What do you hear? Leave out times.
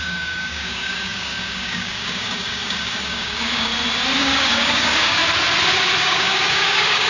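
ImpulseRC Helix racing quadcopter's brushless motors and propellers spinning up to a hover.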